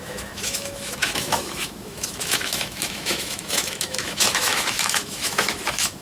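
Pages of a handmade wire-bound journal of tea-dyed paper being turned by hand: faint, repeated paper rustling and crinkling.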